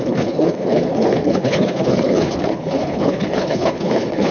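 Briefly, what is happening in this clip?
Narrow-gauge steam train in motion, heard from an open carriage: a steady rattle and clatter of the wooden carriage and its wheels running on the track.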